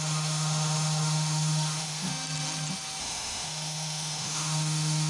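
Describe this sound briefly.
CNC2418 desktop router milling PCB traces into copper-clad board with a 0.2 mm V-shaped engraving bit: the spindle runs with a steady hum and a high hiss, and the hum dips briefly a few times as the cut goes on.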